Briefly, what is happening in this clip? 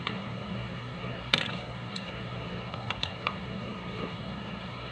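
Small metal washers and steel tweezers clicking against screws and the plastic hub of a sanding disc: about seven short, irregular taps.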